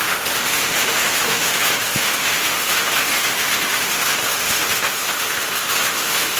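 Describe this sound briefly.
Heavy rain mixed with small hail pelting wet pavement and foliage: a loud, steady hiss of downpour, dotted with many small sharp impacts.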